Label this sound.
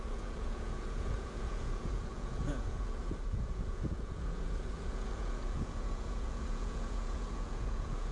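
jeep engine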